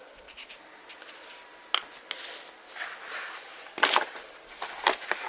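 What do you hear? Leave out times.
A white mask handled close to the microphone: irregular rustling, scraping and crackling.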